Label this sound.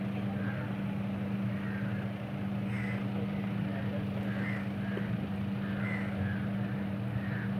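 bird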